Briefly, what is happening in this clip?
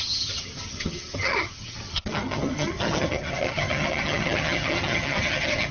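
Kitchen clatter.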